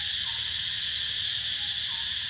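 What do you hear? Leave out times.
A steady, unbroken high-pitched insect chorus, with a few faint clicks and light rustles underneath.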